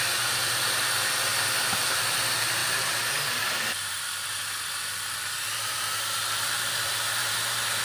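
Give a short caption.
Toy quadcopter's four small electric motors and propellers whirring, a steady high whine with hiss.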